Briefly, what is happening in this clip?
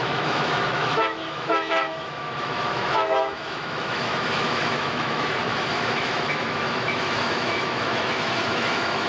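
Several diesel freight locomotives working hard upgrade, their engines running loud and steady under heavy load.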